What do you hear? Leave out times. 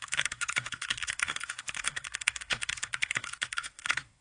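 Fast typing on a mechanical keyboard with Kailh Speed Pink click-bar clicky switches in an aluminium case and plate: a dense, even stream of crisp clicks.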